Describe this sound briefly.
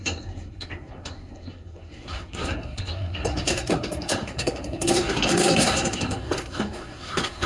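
Steel safety chains rattling and clinking.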